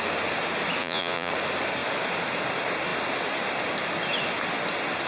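Big Creek, a mountain stream, rushing steadily, with a couple of faint high chirps over it.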